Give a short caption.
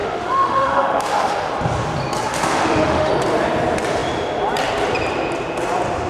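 Badminton rally in a sports hall: repeated sharp hits of rackets on the shuttlecock, irregularly spaced, echoing in the large hall over continuous background chatter of players and onlookers.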